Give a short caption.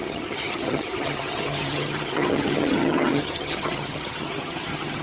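Steady low hum of room noise with brief handling sounds: plastic-bagged speaker accessories being picked up and rustled.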